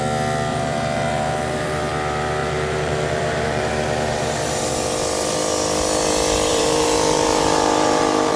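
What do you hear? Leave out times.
Onboard air compressor running steadily as it pumps a tire back up through its hose.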